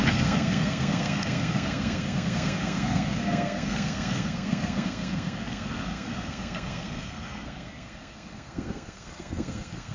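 Freight train of open wagons rolling away along the track, its rumble of wheels on rail fading steadily as it recedes.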